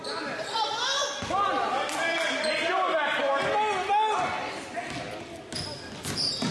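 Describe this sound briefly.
A basketball dribbling on a hardwood gym floor amid voices of players and spectators calling out, echoing in a large gym.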